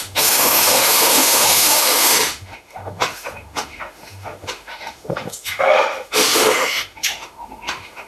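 A man slurping spicy instant ramen from a small bowl: one long slurp of about two seconds, then a shorter slurp about a second long, with small wet chewing clicks in between.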